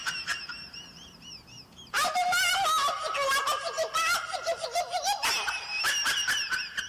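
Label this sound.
laughter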